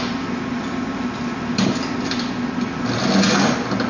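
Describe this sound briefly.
Steel safety cable being threaded through the holes of a garage door's metal track and brackets by hand: irregular metallic clicks, taps and rattles, with a steady low hum underneath.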